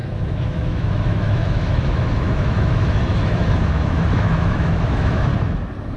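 Steady rumble of vehicle noise, strongest in the low end, dropping slightly just before the end.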